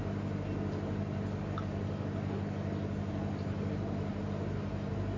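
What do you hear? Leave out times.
Steady low hum of a running washing machine, with a few faint light clicks of metal chopsticks.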